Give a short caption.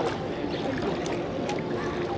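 Small river waves lapping steadily at a sandy shore, with light wind on the microphone and a few soft splashes.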